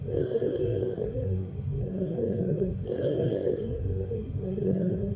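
Cavernous bronchial breath sounds heard through a stethoscope: a low-pitched, hollow rushing breath noise that swells and fades over about two breaths, with a short pause between inspiration and expiration. It is the sign of an underlying lung cavity with irregular walls, or of an open pneumothorax.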